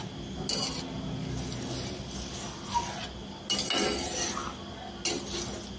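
Metal spatula stirring thick moong dal with moringa drumstick pieces in a large steel pot, knocking and scraping against the pot: a handful of sharp clinks, the loudest a pair about three and a half seconds in.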